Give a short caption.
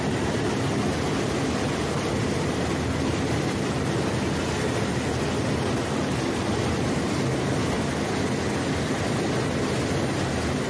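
Floodwater rushing over a concrete overflow weir.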